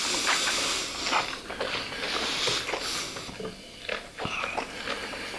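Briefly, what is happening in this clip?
Two people tasting whisky from nosing glasses.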